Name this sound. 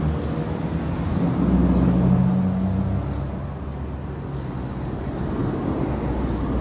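vehicle engine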